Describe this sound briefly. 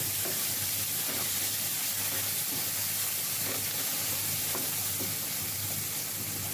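Onions and ginger-garlic paste sizzling in hot oil in a kadai.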